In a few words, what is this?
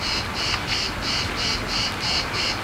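insect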